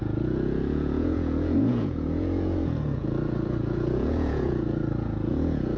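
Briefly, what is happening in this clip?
KTM 350 EXC-F's single-cylinder four-stroke engine under riding, revving up and dropping back again and again as the throttle is opened and closed.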